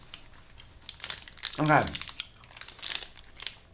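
Foil snack-bar wrapper crinkling in a hand, in scattered short crackles.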